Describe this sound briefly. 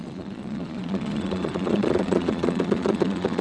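A sailboat's inboard engine running steadily while the mainsail is hoisted.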